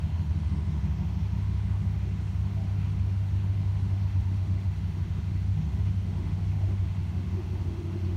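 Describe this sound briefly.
Outdoor air-conditioner condenser unit giving a steady low hum.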